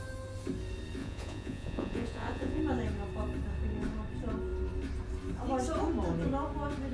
Innsbruck, Österreich - annemaries café
annemaries café, amraser str. 1, innsbruck
Innsbruck, Austria, 1 January 2015